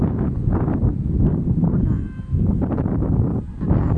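Wind buffeting a phone's microphone, a steady heavy low rumble, with a woman's voice faint beneath it.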